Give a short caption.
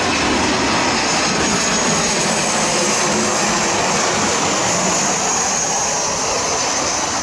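Jet airliners' turbofan engines passing low overhead.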